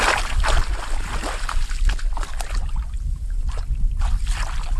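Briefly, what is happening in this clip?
Splashing and sloshing as a person wades barefoot and gropes with his hands in shallow muddy water, over a steady low rumble of wind on the microphone.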